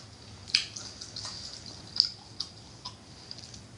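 Close-miked eating: a few scattered soft, wet mouth clicks and smacks while chewing.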